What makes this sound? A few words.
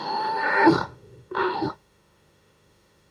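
camel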